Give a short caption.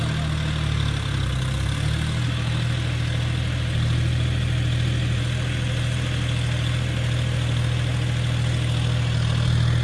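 John Deere tractor's diesel engine running steadily as the tractor tills a field.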